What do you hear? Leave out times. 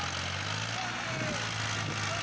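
Powertrac 439 tractor's diesel engine running hard at high revs under heavy load, the tractor stuck in mud.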